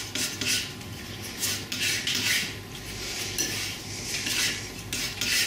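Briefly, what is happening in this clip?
Flexible pointed painting knife scraping and mixing oil paint on a palette.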